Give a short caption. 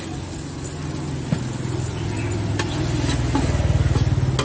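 Pad thai frying on a large flat steel pan: noodles sizzling steadily while a metal spatula scrapes and clacks against the pan in irregular strikes.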